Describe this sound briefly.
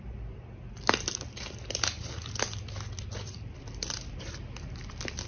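Thick red slime squeezed and pressed in the hands, popping the air bubbles trapped inside it.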